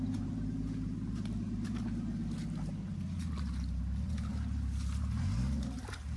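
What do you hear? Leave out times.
Toyota Hilux's swapped-in 2JZ inline-six engine pulling at low revs under load.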